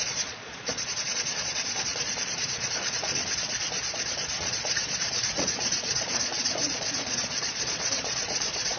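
A round part from an electric water pump is rubbed by hand against sandpaper in rapid back-and-forth strokes, with a brief pause about half a second in. The part is being sanded until it is clean and flat.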